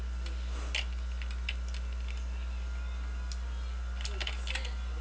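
A few short, sharp clicks from computer input while drawing, one about a second in and a small cluster near the end, over a steady low electrical hum.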